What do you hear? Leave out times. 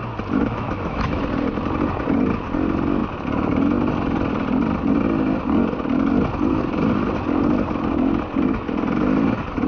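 Two-stroke enduro motorcycle ridden along a rough trail, its engine revving up and dropping off again and again as the throttle is worked on and off.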